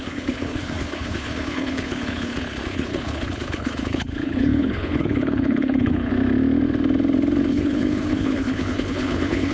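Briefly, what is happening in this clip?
A vehicle engine running steadily at a moderate speed and easing up and down a little.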